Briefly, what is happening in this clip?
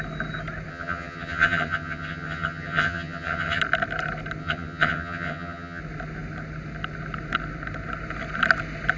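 A fire engine runs steadily, giving a constant low hum.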